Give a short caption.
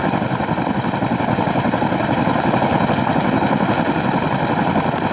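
CH-47D Chinook's twin turboshaft engines and tandem rotors, heard close up from a camera mounted on top of the fuselage.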